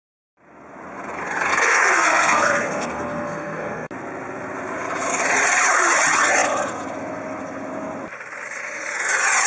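Electric-powered R/C Bullet speed-record streamliner RC car passing at speed three times. Each pass builds to a loud rush of motor whine and tyre and wind noise, and the pitch drops as the car goes by.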